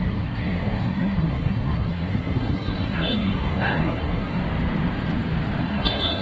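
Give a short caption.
Steady city traffic noise and wind rumble on a bicycle-mounted action camera while riding along a busy street.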